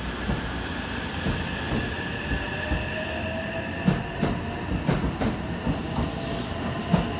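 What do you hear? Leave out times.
A JR West 225-series and 223-series 2000-subseries electric train pulling away and gathering speed. The traction motor whine rises in pitch, and the wheel clicks over the rail joints come faster and faster as the cars pass.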